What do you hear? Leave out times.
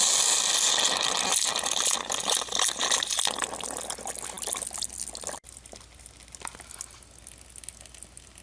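Water spraying with a hiss from a leaking compression fitting on a saddle valve tapped into a copper cold-water pipe. The fitting was not tightened enough.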